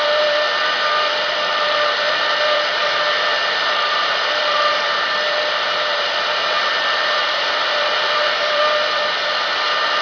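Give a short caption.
CNC router spindle running at speed with a steady high whine, its small ball-nose bit carving a wooden block that turns in a rotary-axis chuck.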